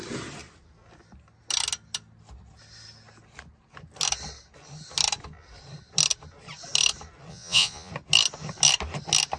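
Half-inch ratchet clicking as it turns the oil filter housing cap through a cap-wrench socket. The clicks come in short runs about once a second, getting closer together near the end.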